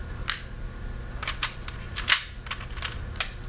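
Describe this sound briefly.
Small cut-out letters being picked up and set down on wooden sandpaper letter boards.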